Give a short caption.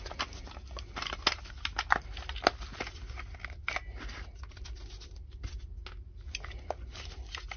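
Small clicks and knocks of the battery case parts being handled and fitted.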